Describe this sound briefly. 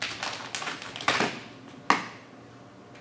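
Sheet of vinyl wrap film crinkling and crackling in irregular, uneven sounds as it is lifted, stretched and pressed down by hand onto a car hood, with two short squeaks.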